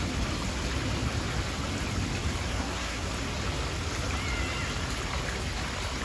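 Steady wash of running water with a low rumble underneath. A faint, brief high whistle comes about four and a half seconds in.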